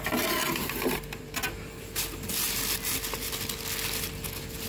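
Black plastic sheeting crinkling and a thin plywood board knocking lightly as the board is laid on top of the plastic and pressed down by hand: a loud rustle about half a second in, two sharp clicks, then softer rustles.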